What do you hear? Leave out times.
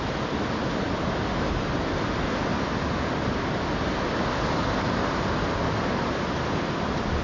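Steady wash of sea surf on a sandy beach mixed with wind.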